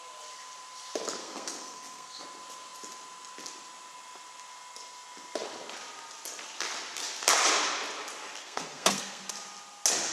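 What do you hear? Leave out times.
Cricket balls knocking off a bat and landing in an indoor net hall: about six sharp knocks at irregular intervals, echoing in the large room.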